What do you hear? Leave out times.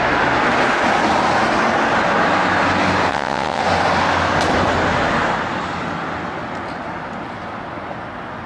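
Street traffic going by.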